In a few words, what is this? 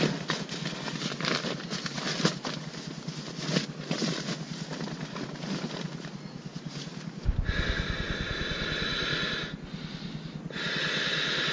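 breathing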